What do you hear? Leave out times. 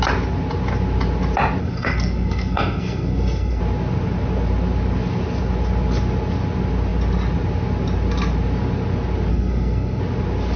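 Sharp metallic clicks and clinks, irregularly spaced and mostly in the first two-thirds, from a ratchet wrench turning the centre screw of a three-jaw wheel puller set on a cast-iron flywheel, pulling it off the crankshaft. A steady shop hum runs underneath.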